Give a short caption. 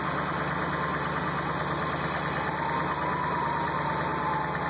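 Vehicle engine idling steadily.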